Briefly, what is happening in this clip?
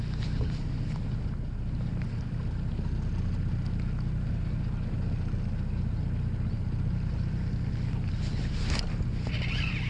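Fishing boat's engine idling, a steady low rumble.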